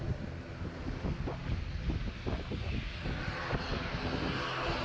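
Turboprop aircraft engines running on the apron, a steady drone with a hiss that grows stronger from about two and a half seconds in. A few sharp knocks fall in the middle.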